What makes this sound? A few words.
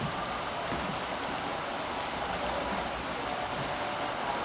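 flowing water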